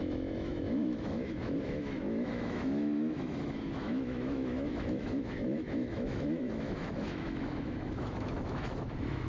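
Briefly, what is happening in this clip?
Kawasaki 450 single-cylinder four-stroke dirt bike being ridden, its engine revving up and down through the gears, with wind noise on the onboard microphone.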